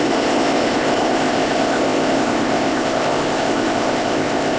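Steady cooling-fan hiss with a faint, even hum tone underneath, unchanging throughout.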